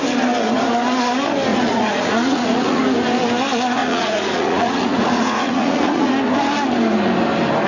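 Several off-road race trucks' engines running hard on a dirt track, overlapping, their pitch rising and falling as they rev up and back off.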